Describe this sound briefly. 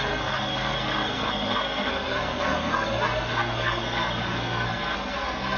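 Electric stand mixer running, its whisk whipping egg whites in a stainless steel bowl: a steady whir as the whites are beaten to stiff peaks.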